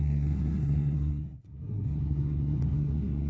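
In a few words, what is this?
engine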